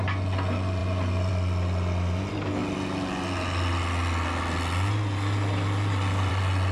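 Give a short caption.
2005 Terex HR16 mini excavator's engine running steadily while the boom and bucket work dirt, its pitch stepping down and back up several times as the hydraulics take and release load.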